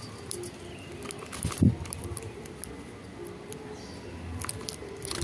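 Small aviary birds feeding, pecking and cracking seed: scattered sharp clicks and taps, with one louder knock about one and a half seconds in.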